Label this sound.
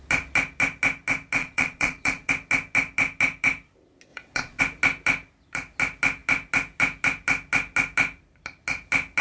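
chasing hammer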